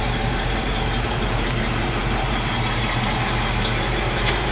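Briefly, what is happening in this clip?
1966 Ford Mustang's 289 V8 idling steadily.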